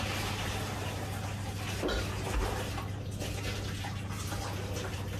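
Pasta water being poured off through a colander, a steady rush of water, with a knock about one and a half seconds in and a softer one just after.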